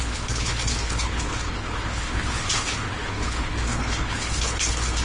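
Small metal parts clicking as crimp ring terminals and a battery terminal screw are handled: scattered light clicks, two sharper ones in the second half, over a steady low hum and hiss.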